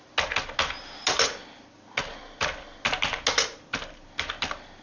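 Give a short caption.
Typing on a computer keyboard.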